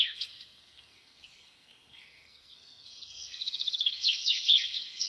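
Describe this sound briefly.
A songbird singing.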